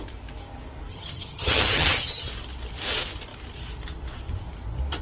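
Clicks from a front-loading washing machine's program dial and buttons being set, with two short faint high beeps about halfway through. Two short bursts of hissing noise come in the middle, over a low steady hum.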